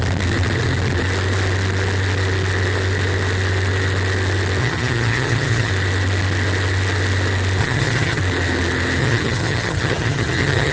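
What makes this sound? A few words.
jet boat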